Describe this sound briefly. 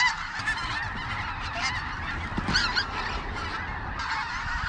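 A large flock of snow geese calling overhead: a continuous clamour of many overlapping honks and yelps.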